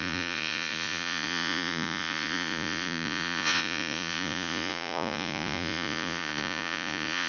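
High-voltage electric arc burning between two wires, giving a steady buzz and hiss with sharper crackles now and then.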